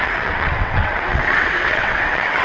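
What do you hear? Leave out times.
Ice skate blades gliding and scraping on rink ice in a steady hiss.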